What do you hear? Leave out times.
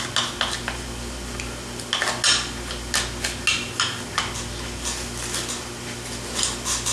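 A small knife and gloved hands working a mule deer cape while the ears, lips and nose are turned, making irregular small clicks and scrapes.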